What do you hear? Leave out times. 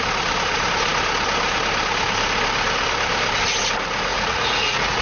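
Engine of a 2001 Ditch Witch ride-on trencher running.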